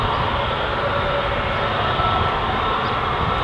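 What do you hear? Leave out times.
Airbus A320neo's Pratt & Whitney PW1100G geared turbofan engines running up for takeoff.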